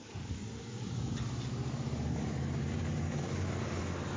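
Road traffic passing close by, a van driving past: engine hum and tyre noise that build about a second in and hold steady.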